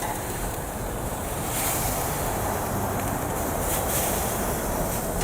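Chicken breasts sizzling on the hot grates of a gas grill: a steady hiss, with a faint click of metal tongs near the end as the pieces are turned.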